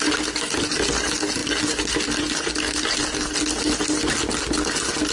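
Metal spoon stirring undissolved sugar into a shampoo-and-water bubble solution in a plastic bowl: rapid, continuous clicking and scraping of the spoon against the bowl.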